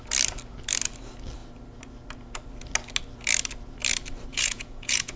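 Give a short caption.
Hand socket ratchet clicking in runs with short pauses between them as the bolts of a Harley-Davidson Sportster cam cover are backed out.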